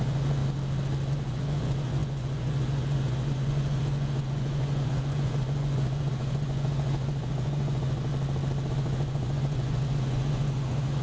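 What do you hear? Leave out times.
Helicopter engine and rotor noise heard from inside the cabin in flight: a steady, unchanging drone with one strong low hum under a wash of noise.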